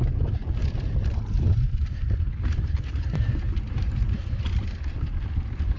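Wind buffeting a bicycle-mounted camera's microphone, with the bike rattling and clicking as it rides over stone cobbles.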